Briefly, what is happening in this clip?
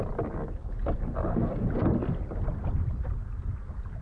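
Seawater sloshing and splashing against a sea kayak's hull as a swimmer in the water handles the boat, with a couple of sharp knocks on it.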